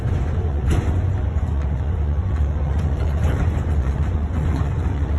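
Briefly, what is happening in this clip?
Bus engine running, heard from inside the passenger cabin as a steady low rumble, with a few sharp clicks and knocks from the bodywork and fittings.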